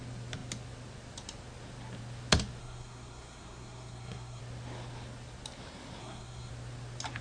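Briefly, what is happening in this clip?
Scattered computer mouse and keyboard clicks.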